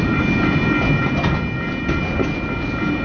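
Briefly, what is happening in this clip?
TasRail freight train's container flat wagons rolling past, with wheels clicking over rail joints and a steady high-pitched whine over the rumble.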